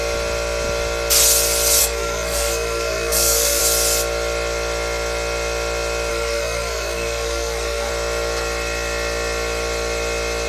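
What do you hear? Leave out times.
Harbor Freight McGraw 8-gallon 1.5 HP oil-free air compressor running loud and steady as it pumps up the tank.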